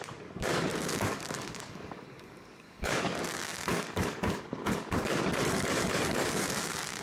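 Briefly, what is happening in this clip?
Pangu Fireworks 'Garden Party 1' 150-shot consumer fireworks cake firing: a rapid, near-continuous run of launch shots and bursts.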